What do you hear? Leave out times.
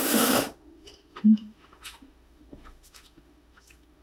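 Close-up eating sounds of ramen noodles and kimchi.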